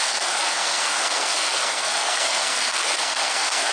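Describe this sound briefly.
Steady rushing of running water, an even hiss with little low rumble.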